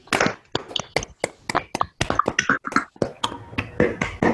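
Several people clapping into their own microphones on a video call: scattered, uneven, sharp separate claps rather than a steady wash of applause.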